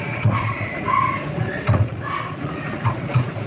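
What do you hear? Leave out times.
Thick meat sauce with noodles boiling in a frying pan over a steady hiss, with several irregular low pops as bubbles burst.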